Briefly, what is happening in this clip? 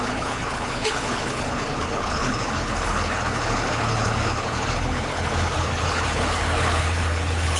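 A bus engine running as it drives along a highway, heard from inside the cab, with vehicle horns tooting now and then.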